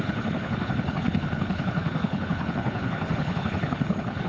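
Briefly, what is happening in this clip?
CH-147F Chinook twin-engine tandem-rotor helicopter running on the ground with both rotors turning: a rapid, even rotor chop under a steady high turbine whine.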